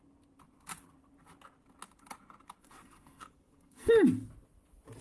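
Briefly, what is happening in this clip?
Cardboard packaging being handled and scraped while an empty toy box is searched for a missing part: scattered scratchy rustles and light clicks.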